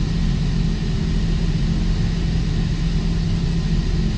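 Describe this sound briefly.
Steady low drone of heavy machinery running, an engine-like hum with a constant low tone that never changes in level.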